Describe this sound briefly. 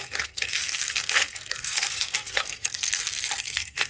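Dried clay coated in glitter being cracked and crushed.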